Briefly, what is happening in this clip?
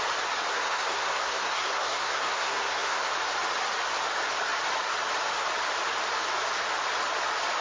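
Creek water trickling steadily through the rocks of a small dam, with a few faint short bird calls now and then.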